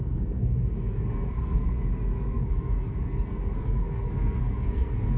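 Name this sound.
car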